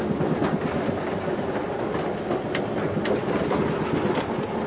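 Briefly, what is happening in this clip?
A fishing boat's engine running in a steady rumble, heard inside the wheelhouse, with scattered knocks and rattles as the boat pitches through heavy seas.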